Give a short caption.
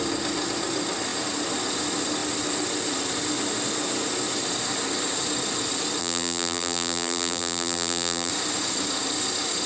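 Warco 280 metal lathe running while taking a facing cut across a wheel rim casting.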